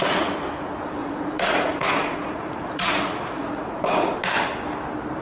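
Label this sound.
hammer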